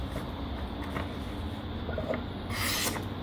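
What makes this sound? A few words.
knife cutting paper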